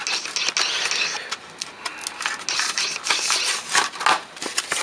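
Clear plastic blister packaging on a card backing crinkling and clicking as it is opened by hand and a phone case is pulled out of it, with one sharp snap about four seconds in.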